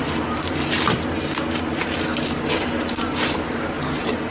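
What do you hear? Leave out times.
Hands squeezing and kneading a blue slime packed with small beads: squishing with scattered crackling clicks and pops.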